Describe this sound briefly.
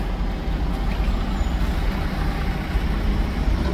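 A Stadler Tramlink 'Tina' low-floor tram passing close by.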